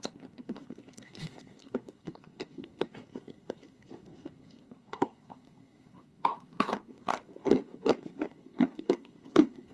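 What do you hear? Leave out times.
Close-miked eating of thick white chalk paste: chewing and mouth sounds made up of many short, irregular wet clicks and crunches.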